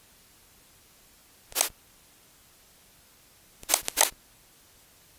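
Internet Explorer's Windows XP 'start navigation' click sound as the browser begins loading pages: one click about a second in, then three quick clicks together about two seconds later.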